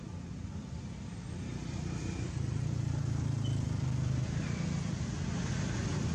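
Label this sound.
vehicle engine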